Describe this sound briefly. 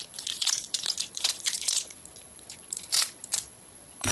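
Close-miked crunching and crackling of a langoustine's shell being cracked and peeled apart by hand.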